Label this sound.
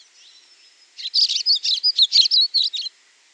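songbird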